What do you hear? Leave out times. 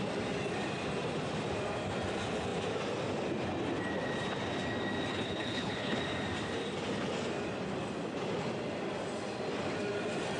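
Double-stack intermodal freight train's well cars rolling past.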